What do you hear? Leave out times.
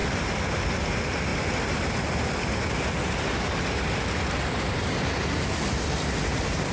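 River water pouring over a concrete weir, a steady rush of falling and running water.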